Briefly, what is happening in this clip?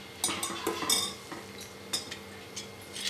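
A steel ladle stirring milk reducing in a stainless steel pot, scraping and clinking lightly against the pot. The clinks are few and scattered.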